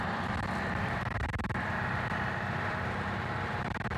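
Leyland double-decker bus engine running steadily as the bus drives along, heard from inside the bus: a continuous low drone with frequent small rattles.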